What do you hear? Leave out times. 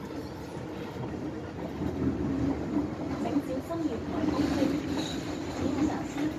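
Interior sound of an MTR M-Train electric multiple unit running.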